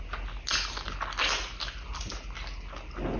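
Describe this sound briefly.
Close-up eating sounds: chewing and wet lip-smacking while eating chicken curry with rice by hand, with many sharp mouth clicks spread irregularly throughout.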